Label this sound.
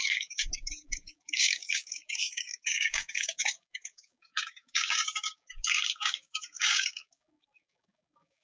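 foil wrapper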